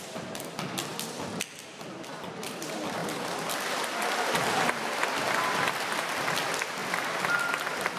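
Audience applauding and cheering, swelling from about two and a half seconds in. Over it come sharp claps and stomps from the dancers' stepping routine.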